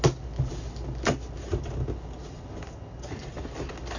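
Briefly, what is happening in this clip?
Cardboard laptop box and its packaging being handled and opened: irregular taps, clicks and scrapes from the flaps and cardboard inserts, with brief rustling of plastic wrap.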